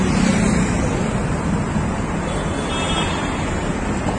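Steady road traffic noise: a continuous rushing rumble with no single vehicle standing out.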